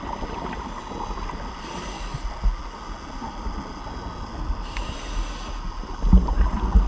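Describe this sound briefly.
Scuba regulator breathing heard underwater through a camera housing.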